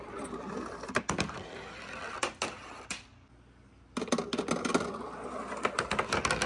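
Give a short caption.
Billiard balls rolling down a handmade wooden marble run, a continuous clattering rattle of the balls knocking on the track, its rails and each other.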